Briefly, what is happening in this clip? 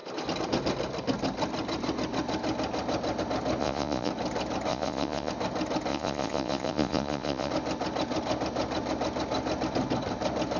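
Brother PE800 embroidery machine stitching a design, its needle running in a fast, steady, even rhythm.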